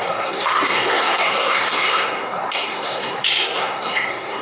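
Water running from a wall tap and splashing over a baby's hand onto a tiled floor, steady, with a few brief louder splashes.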